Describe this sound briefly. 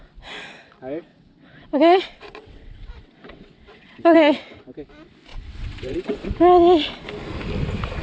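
Mountain bike rolling over a wet dirt trail, with a steady low rumble of tyres and wind on the camera microphone.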